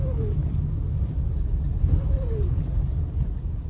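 Steady low rumble of a vehicle driving slowly on a snow-covered road, heard from inside the cabin. A short, falling, moaning tone comes back about every two seconds.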